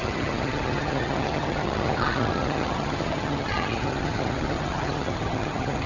員山鄉內城村, Yilan County - Air conditioning noise
Sightseeing, Air conditioning noise
Sony PCM D50+ Soundman OKM II